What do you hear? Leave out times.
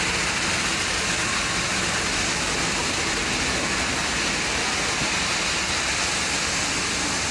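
Steady hiss of steam venting from standing steam locomotives.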